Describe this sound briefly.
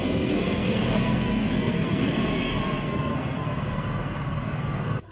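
Armoured military vehicle running close by: a steady, loud engine rumble with road noise and a faint high whine, ending abruptly.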